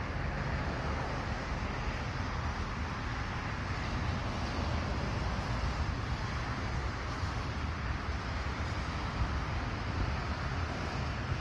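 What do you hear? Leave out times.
Steady outdoor noise of wind and road traffic, heavy in the low end.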